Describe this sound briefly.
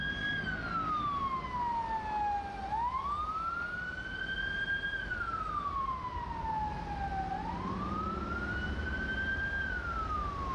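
Emergency-vehicle sirens.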